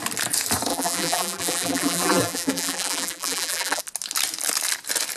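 Clear plastic packaging crinkling and rustling in irregular crackles as a small toy figure is unwrapped by hand.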